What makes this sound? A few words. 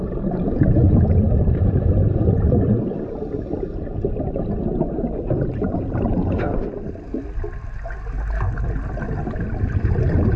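water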